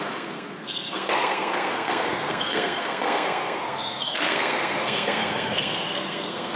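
Squash rally: the ball cracking off rackets and the court walls about once a second, echoing in the enclosed court, with a few short squeaks of shoes on the wooden floor.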